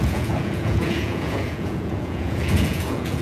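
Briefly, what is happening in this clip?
City bus interior ride noise: the engine running and the road rumbling steadily under the cabin, with a low hum.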